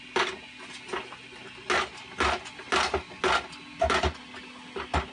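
3D-printed plastic robot leg parts knocking and clicking as they are pushed and worked into their slot on the hip, about ten irregular knocks, thickest in the middle.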